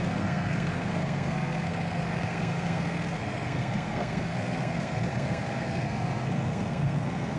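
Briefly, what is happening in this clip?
A diesel engine idling with a steady, even hum throughout.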